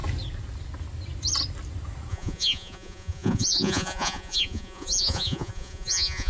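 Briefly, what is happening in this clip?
Small birds chirping in short high calls over a low steady background.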